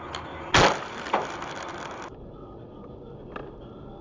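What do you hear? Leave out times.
A car's windshield struck hard and shattering.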